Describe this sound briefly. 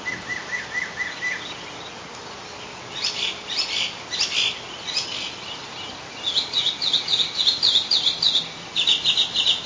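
Songbirds calling.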